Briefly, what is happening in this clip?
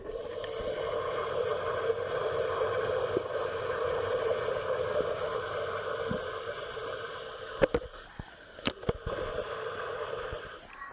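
Muffled underwater sound picked up by an action camera in a swimming pool.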